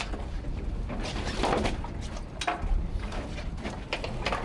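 Scattered knocks and thumps of a large halibut being set down and handled on a metal boat deck, over a steady low rumble.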